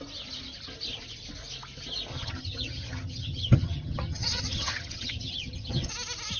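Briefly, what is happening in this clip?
Goats bleating.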